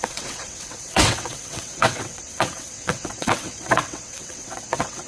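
Sharp knocks of bamboo being struck or set down while a bamboo floor is built, irregular, about seven in all, the loudest about a second in. A steady high insect drone runs underneath.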